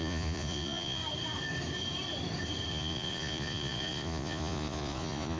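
Tram wheels squealing steadily and high-pitched as the tram takes a curve, over the low rumble of the running gear; the squeal stops about four seconds in as the track straightens.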